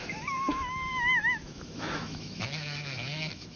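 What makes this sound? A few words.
film soundtrack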